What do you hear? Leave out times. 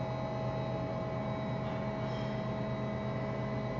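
Tauring Delta 60 CNC angle bending roll running with a steady hum as its rolls curve an aluminium extrusion.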